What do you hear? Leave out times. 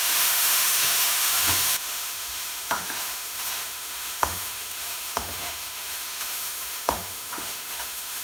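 Chicken, fishballs, bean sprouts and pak choy sizzling in a nonstick wok as they are stir-fried with a wooden spatula, which knocks and scrapes against the pan now and then.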